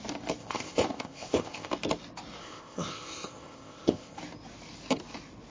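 Soapy sponge scrubbing and wiping the plastic frame of a caravan roof skylight: an uneven run of short rubs and knocks, with a brief hiss about two and a half seconds in.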